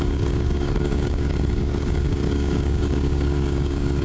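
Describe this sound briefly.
Kawasaki Ninja 250's parallel-twin engine cruising at constant highway speed, its pitch holding steady, with wind rush on the bike-mounted microphone.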